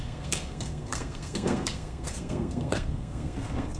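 Panini Optic basketball trading cards being flipped and handled: a string of faint, irregular ticks and snaps as the stiff cards slide and click against each other.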